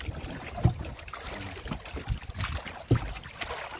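Water sloshing and splashing around a net fish trap being hauled against a small boat's side, with a few dull knocks at irregular intervals.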